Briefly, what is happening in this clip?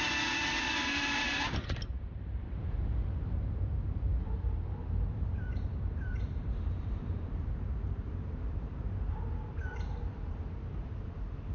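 FPV drone's motors whining, their pitch wavering.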